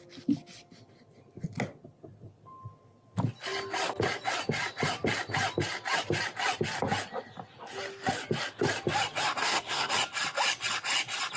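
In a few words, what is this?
hand saw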